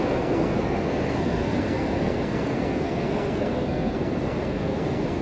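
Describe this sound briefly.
Steady wind rumbling on the microphone over breaking surf, loud enough to cover the reel's drag.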